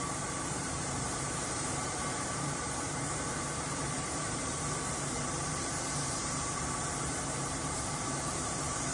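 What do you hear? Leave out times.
Steady hiss of compressed air and primer atomising from a gravity-feed paint spray gun, coating a bare steel bumper.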